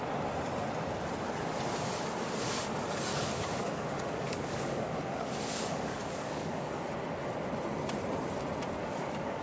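Steady road and wind noise inside a moving vehicle's cabin at highway speed: a dense, even rush with a few brief hissy swells.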